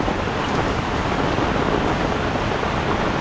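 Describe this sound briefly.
Heavy rain pouring steadily onto the road and trees.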